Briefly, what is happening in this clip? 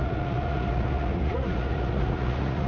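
Twin Suzuki DF200APX four-stroke outboards running the boat at speed, a steady loud drone with a thin constant whine on top.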